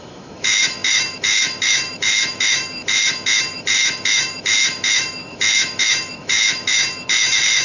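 Electric doorbell ringing in short, quickly repeated bursts as its button is pressed again and again. Near the end it rings on without a break as the button is held down.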